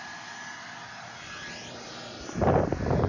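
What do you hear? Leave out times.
Hair dryer blowing steadily, a whooshing rush with a faint motor whine.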